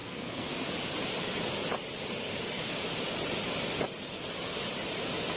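Small waterfall splashing into a shallow rock pool: a steady rushing of water that dips briefly twice, about one and a half and three and a half seconds in.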